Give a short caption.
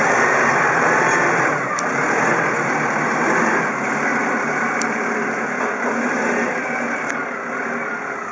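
Clark C40 4-tonne diesel forklift engine running.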